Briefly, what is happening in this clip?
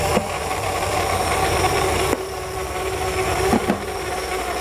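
Portable blender's motor running.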